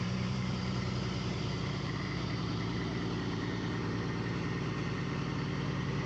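Fishing boat's engine running steadily at a low, even idle, a constant hum with a fast fine throb.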